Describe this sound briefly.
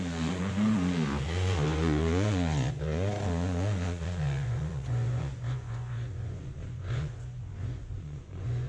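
Hard enduro dirt bike engines running steadily.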